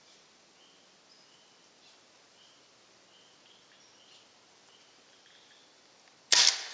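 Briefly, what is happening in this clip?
A bow shot at a deer.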